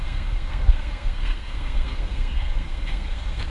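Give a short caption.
River water rushing steadily over a shallow riffle, with wind rumbling on the microphone.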